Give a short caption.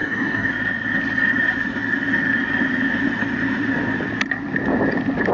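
Bicycle rolling over pavement: steady tyre and ride noise with a constant high whine.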